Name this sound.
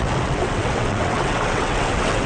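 waves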